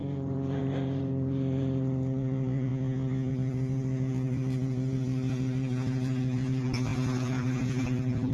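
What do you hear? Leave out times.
A steady droning hum holding one pitch.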